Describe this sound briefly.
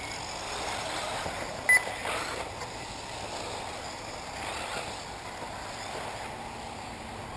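Electric 1/8-scale RC off-road buggies running on the track, a steady background noise, broken by six short, sharp high beeps at irregular intervals.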